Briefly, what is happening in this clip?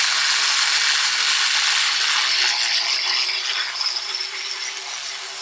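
Impact wrench hammering steadily on a 1-1/4-inch front axle nut, slowly getting quieter, with a louder burst just before it stops.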